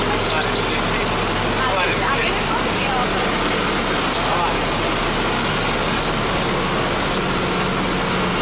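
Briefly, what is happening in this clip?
Engine of a heavy vehicle heard from inside its cab, running at low speed over a rough, rocky track.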